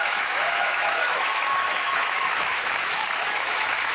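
Studio audience applauding steadily, with cheering voices over the clapping.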